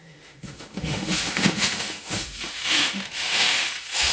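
Plastic packet crinkling irregularly as it is handled and opened, louder near the end.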